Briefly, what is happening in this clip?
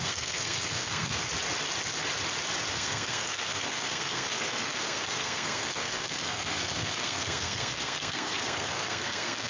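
Heavy rain pouring steadily.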